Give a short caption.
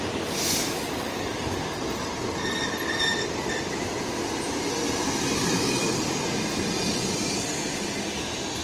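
Electric passenger locomotive ChS4 sounds a short horn blast.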